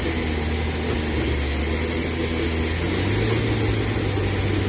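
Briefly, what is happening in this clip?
Jeep Wrangler engines running at low speed while crawling over rocks, in several stretches joined by abrupt cuts.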